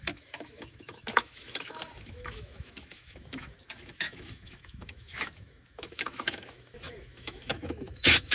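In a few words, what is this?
harness clips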